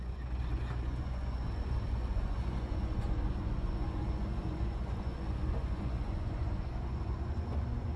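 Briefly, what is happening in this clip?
Dump truck's diesel engine running steadily while its tipper bed is raised to dump a load of soil.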